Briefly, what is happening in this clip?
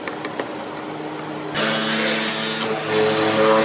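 Benchtop hollow-chisel mortiser's electric motor running with a steady hum and a few light clicks.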